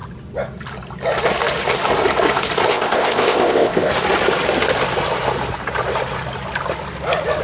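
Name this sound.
water splashing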